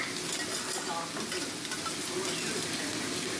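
Fried rice with egg, shredded tuna and carrot sizzling steadily in a stainless-steel wok, with a few light clicks of a utensil against the pan.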